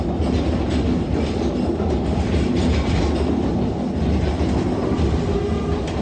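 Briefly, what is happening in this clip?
Narrow-gauge railway passenger carriage running along the track, heard from inside the carriage: a steady low rumble with frequent irregular clicks of the wheels over the rail joints.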